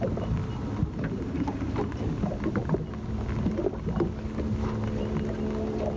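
Wind rumbling on the microphone over a steady low hum, with many scattered short clicks and knocks from handling a spinning rod and reel and a landing net while a hooked fish is played.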